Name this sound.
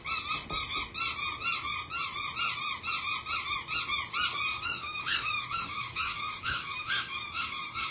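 squeaky toy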